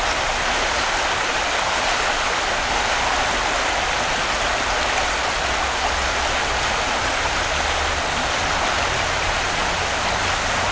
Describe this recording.
At the small mill stream nearby a road bridge. The sound of the constant flowing water while some cars cross the bridge. Enscherange, kleiner Bach bei der Brücke, An dem kleinen Mühlenbach neben der Straßenbrücke. Das Geräusch von ständig fließendem Wasser während einige Autos die Brücke überqueren. Enscherange, petit ruisseau à la hauteur d'un pont, Sur le petit ruisseau du moulin à la hauteur d’un pont routier. Le bruit de l’eau qui s’écoule de manière continue pendant que quelques voitures franchissent le pont.